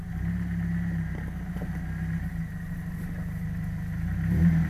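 Jeep Wrangler TJ's engine running at low revs as it crawls up a rutted, muddy gully, with a short surge a little before the end.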